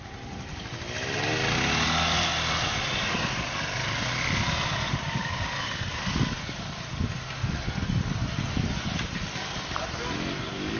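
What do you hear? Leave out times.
Vintage single-cylinder trials motorcycle engine revving up and down as it climbs a steep wooded section.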